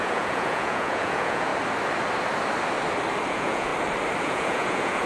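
Steady rushing of a fast mountain river heard from high above on a footbridge, an even wash of water noise with no breaks.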